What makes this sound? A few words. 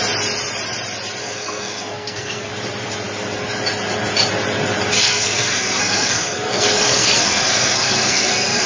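machine motor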